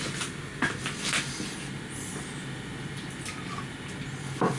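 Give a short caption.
Clicks and knocks of a NutriBullet's plastic cup and blade unit being handled and fitted together.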